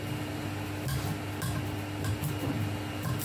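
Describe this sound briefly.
Kitchen knife slicing raw purple carrots on a chopping board.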